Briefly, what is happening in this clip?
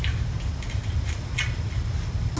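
Hoist chain links jingling and light metal clinks as a hanging bare engine block is turned and shifted by hand, in a scattered run of short clinks over a low steady rumble.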